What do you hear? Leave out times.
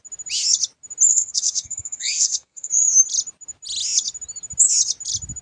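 Blue-crowned hanging parrots (serindit) calling.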